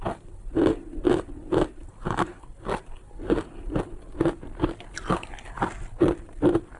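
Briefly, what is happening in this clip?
Ice dusted with matcha and milk powder being bitten and chewed close to a clip-on microphone.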